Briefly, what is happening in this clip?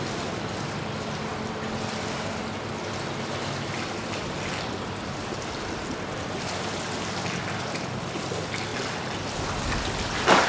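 Steady wind and water noise on an action camera's microphone at the edge of a swimming pool.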